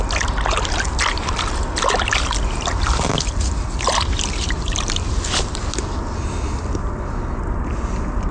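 Shallow creek water splashing and sloshing around a large carp held by hand in the shallows, over a steady low rumble. Small splashes come in quick succession, with the loudest about three seconds in, and they thin out near the end.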